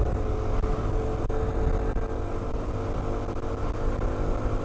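Honda CT125's single-cylinder four-stroke engine running at a steady pitch under way on the road, heard from the rider's seat, with a heavy rumble of wind on the microphone.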